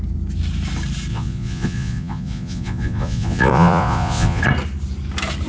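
Strap hook and buckle clicking and clanking against the steel of a transmission jack as a strap is fitted around a manual transmission, with a short clatter and then one sharp metal knock a little past halfway. A steady low hum runs underneath.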